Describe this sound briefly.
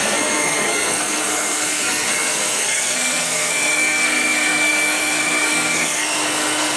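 1999 Tornos Deco 26 CNC Swiss-type lathe running a machining cycle: a steady wash of machine and coolant-spray noise.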